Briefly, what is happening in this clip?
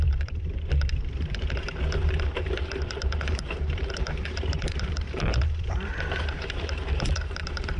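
Bicycle rolling fast down a rough dirt trail: tyre noise and the frame clattering, with frequent knocks over bumps and roots, over a heavy low rumble.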